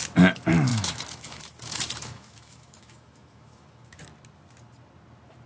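Foil wrapper of a Topps Chrome baseball card pack crinkling as it is torn open and the cards are pulled out, with a brief voiced hum under a second in. It fades to faint handling after about two and a half seconds.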